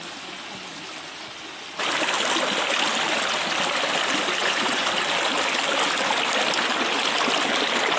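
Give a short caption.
Shallow rocky stream rushing over and between boulders, a steady rush of water.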